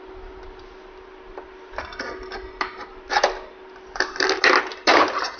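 Plastic clicks and knocks from an Epson ink-tank printer's casing and scanner unit as it is handled and lifted open. The sharpest knocks come in a cluster in the second half, over a faint steady hum.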